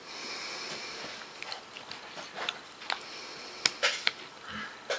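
A person eating close to the microphone: soft breathing and chewing, with a few short sharp clicks scattered through the second half.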